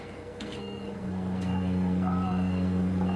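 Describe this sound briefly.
A CAT 50 forklift's engine running steadily.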